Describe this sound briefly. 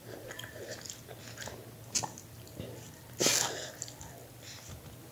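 A child chewing food close to the microphone, with scattered small clicks and short crunchy bursts.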